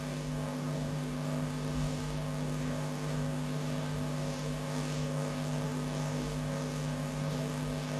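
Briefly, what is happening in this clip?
Steady electrical hum with many even overtones, unchanging throughout.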